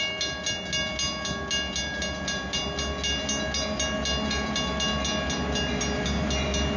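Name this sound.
train horn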